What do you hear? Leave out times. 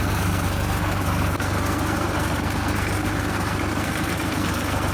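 Ford tractor's diesel engine running steadily, heard from the driver's seat close to the engine.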